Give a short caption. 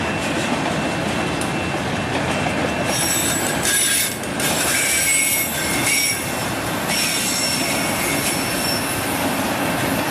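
Canadian National autorack freight cars rolling past close by: a steady rumble of steel wheels on rail.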